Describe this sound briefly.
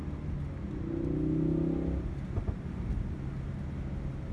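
Ford Focus RS turbocharged four-cylinder engine and road rumble heard from inside the cabin while driving.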